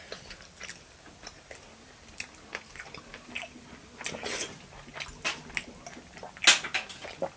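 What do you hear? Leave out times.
Close-up eating sounds: chewing and mouth noises as rice-and-mutton khichuri is eaten by hand and with a spoon, with scattered clicks and clinks of a metal spoon and fingers against ceramic plates.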